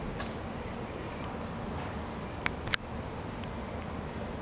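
Steady outdoor background noise with a faint high buzz, broken by two sharp clicks about two and a half seconds in.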